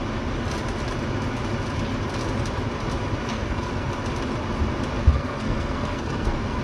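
Steady rushing, rumbling noise of kitchen equipment running on the stovetop, with a single knock about five seconds in.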